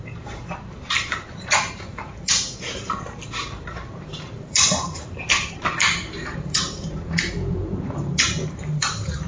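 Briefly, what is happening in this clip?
A person chewing food noisily.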